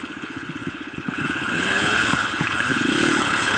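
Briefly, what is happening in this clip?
Dirt-bike engine running as the bike rides a rough dirt trail, with frequent sharp knocks and rattles.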